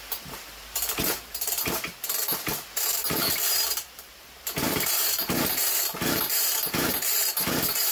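Poulan PN3414 two-stroke chainsaw being pull-started: about a dozen short bursts as the recoil starter rope is yanked and the engine turns over without settling into running. These are its first start attempts since its seals were replaced.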